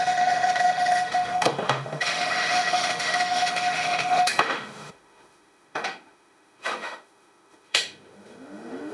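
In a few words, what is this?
bench grinder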